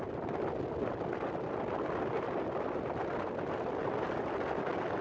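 Steady road and wind noise of a moving car, heard from inside the cabin.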